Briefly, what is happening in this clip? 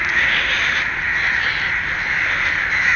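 A steady chorus of many birds calling together, with a few single calls standing out now and then.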